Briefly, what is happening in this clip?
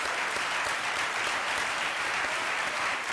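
Studio audience applauding, a dense, steady patter of many hands clapping.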